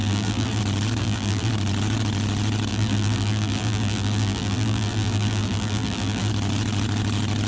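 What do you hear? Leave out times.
Supercharged V8 of a front-engine dragster idling through open zoomie headers.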